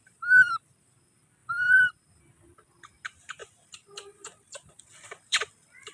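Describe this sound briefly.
Baby macaque giving high, arching coo calls.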